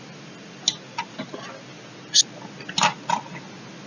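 A few scattered computer mouse clicks, sharp and separate, the loudest about two and a half seconds in.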